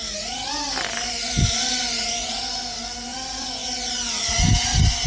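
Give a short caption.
GEPRC Phantom quadcopter's brushless motors whining, the pitch rising and falling with the throttle as it flies. Several dull thumps cut through it.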